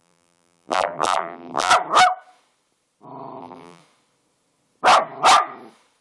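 A pet dog barking: four quick sharp barks, a short low growl, then two more barks near the end.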